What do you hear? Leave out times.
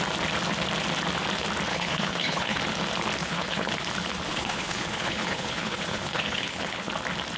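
Braised mackerel and radish bubbling in thick red chili sauce in a pot: a dense crackle of small pops and bubbles that slowly grows quieter.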